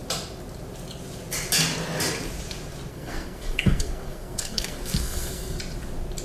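Eating sounds at a dinner table: chewing, the rustle of food and lettuce leaves handled, and scattered clinks and knocks of dishes and cutlery, the sharpest clink about three and a half seconds in.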